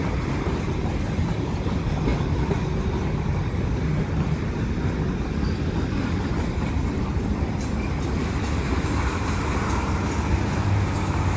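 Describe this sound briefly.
Tank cars, covered hoppers and boxcars of a slow-moving CN mixed freight train rolling by: a steady rumble of steel wheels on the rails, with a few short knocks.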